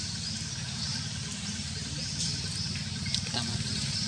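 Outdoor ambience: insects chirping in a high repeating pattern, about two chirps a second, over a fine steady trill and a low steady rumble. A few faint clicks come about three and a half seconds in.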